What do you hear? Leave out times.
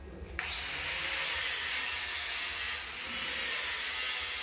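Handheld angle grinder grinding metal.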